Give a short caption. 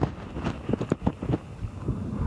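Loud chewing and wet mouth clicks from eating soft fresh fruit, ending with a bite into a cantaloupe ball.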